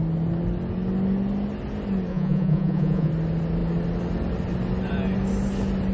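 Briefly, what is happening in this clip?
Hyundai Genesis Coupe 2.0T's turbocharged four-cylinder pulling under hard acceleration with a freshly fitted K&N cold air intake, heard from inside the car.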